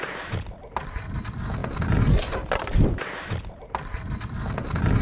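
Skis sliding and scraping over packed snow, picked up on a body-worn mic as a rough rumble that surges every second or so, with a few sharp knocks.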